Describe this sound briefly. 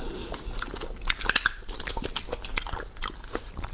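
Close-miked eating of braised beef bone marrow: wet chewing and sucking at the marrow, with many small sharp clicks and smacks throughout.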